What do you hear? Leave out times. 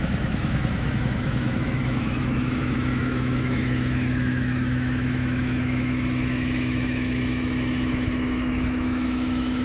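Z-fold hand towel production line running.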